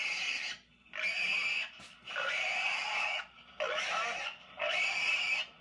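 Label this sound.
pig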